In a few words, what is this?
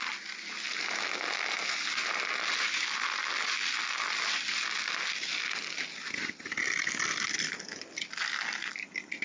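soap crushing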